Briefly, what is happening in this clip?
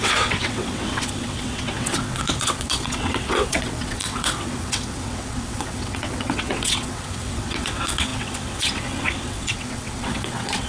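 Boiled crawfish being peeled by hand and eaten: irregular sharp shell cracks and clicks mixed with chewing.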